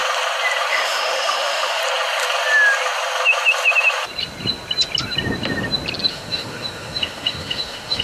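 Outdoor nature ambience with small birds chirping in short, quick runs. About halfway through, the background changes abruptly to a thinner one full of brief high chirps.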